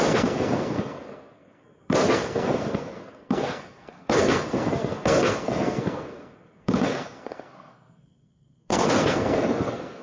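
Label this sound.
firework cake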